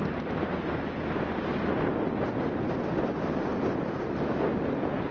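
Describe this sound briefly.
Racing kart engine running at race speed through the corners, heard from onboard with heavy wind noise on the microphone.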